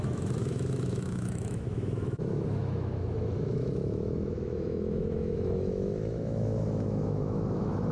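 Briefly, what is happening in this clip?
Mini bike engine running hard, heard from an onboard camera.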